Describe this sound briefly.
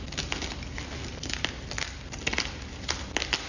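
Blocks of gym chalk crushed and crumbled by hand, giving a steady run of dry, sharp crunches and crackles as the chalk breaks into chunks and powder.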